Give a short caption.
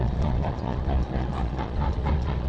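Tweetsie Railroad No. 12's narrow-gauge steam train passing over a steel trestle: wheels clicking over the rail joints in a steady, rapid rhythm over a low rumble, with some steam hiss.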